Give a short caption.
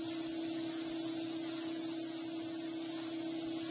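Compressed-air spray gun hissing as it sprays epoxy primer onto a car hood, in three trigger pulls.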